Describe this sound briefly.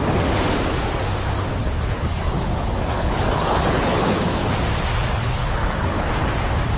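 Ocean surf breaking and washing up a sandy beach.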